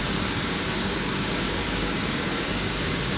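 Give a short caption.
High-pressure wand of a Mark VII (WashTec) Aquaspray self-serve wash bay spraying water onto a car's bodywork: a steady hiss of spray, with a low steady hum beneath.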